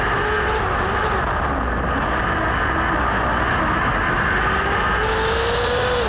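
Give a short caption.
600cc micro sprint car's motorcycle engine at racing speed, heard onboard.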